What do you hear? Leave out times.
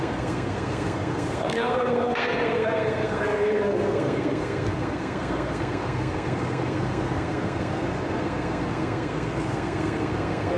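Steady hum of a room fan.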